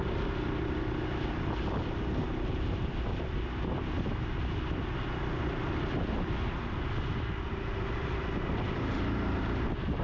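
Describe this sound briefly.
Honda Super Cub C125's single-cylinder four-stroke engine and exhaust running on the move, the pitch rising and falling slowly with engine speed.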